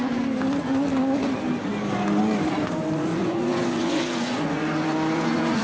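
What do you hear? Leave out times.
Several autocross touring cars racing together on a dirt track, their engines overlapping and revving up and down continuously through the gears.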